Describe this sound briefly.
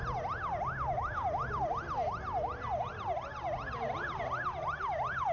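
Emergency vehicle's siren on a yelp setting.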